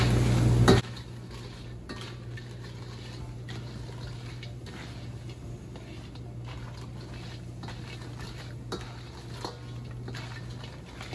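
A loud steady rushing noise with a low hum cuts off suddenly about half a second in. After it come scattered light clinks and knocks of dishes and utensils being handled.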